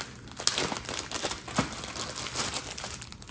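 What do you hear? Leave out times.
Paper and plastic packaging crinkling and rustling as it is handled and pulled out of a cardboard box, with scattered sharp crackles.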